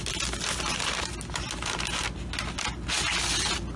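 Paper rustling and crinkling in irregular bursts as small kraft paper bags and the kit's packaging are handled, with a few louder crackles about one and two and a half seconds in.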